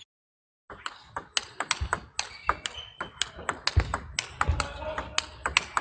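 Table tennis rally: the plastic ball clicking sharply off the rackets and table in quick succession, several hits a second, with a few short squeaks and low thuds between the hits. It starts about half a second in, after a brief sound and a moment of silence.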